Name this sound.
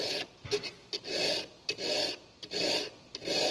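file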